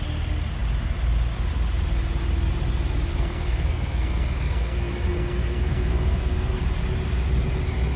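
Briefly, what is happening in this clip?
Chiltern Railways Class 172 diesel multiple units pulling out and passing close by, with a steady low diesel rumble.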